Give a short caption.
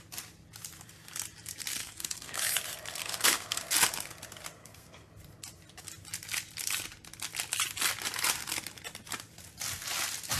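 Foil wrapper of a baseball card pack being torn open and crinkled, in repeated bursts of crackling rustle with short pauses between, and cards being handled.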